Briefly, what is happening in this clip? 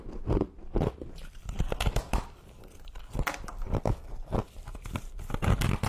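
Humidifier-grown freezer frost being bitten and chewed close to the microphone: irregular crisp crunches and crackles, with a few louder clusters of bites.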